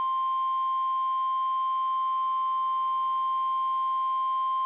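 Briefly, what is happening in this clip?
NOAA Weather Radio 1050 Hz warning alarm tone from station KHB52.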